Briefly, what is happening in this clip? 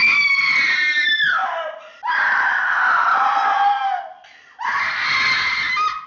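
A young woman screaming in horror.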